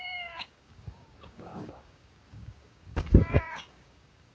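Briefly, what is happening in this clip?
Young kittens mewing.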